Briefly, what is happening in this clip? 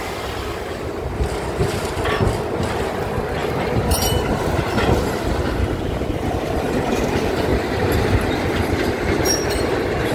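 A narrow-gauge sugar cane train running.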